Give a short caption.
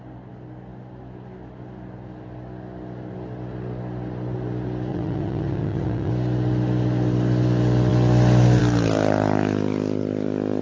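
Go-kart with a hopped-up small single-cylinder pushrod engine passing by at full throttle, around 6,700 rpm at about 60 mph.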